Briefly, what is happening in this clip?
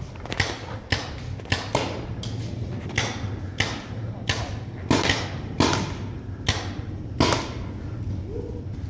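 Paintball markers firing: single pops at uneven intervals.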